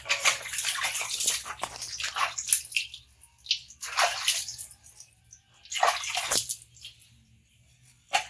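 Water scooped by hand from a basin and splashed and poured over a wet baby monkey during its bath: a long stretch of splashing at first, then several shorter splashes.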